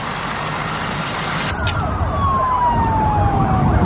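A steady noisy rush, then after a cut a siren winding down: one long falling whine over a low engine rumble.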